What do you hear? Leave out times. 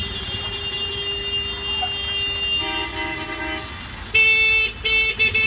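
Tuk tuk (auto-rickshaw) engine running in city traffic, with vehicle horns honking.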